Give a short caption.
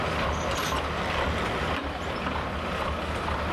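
Semi truck diesel engines running.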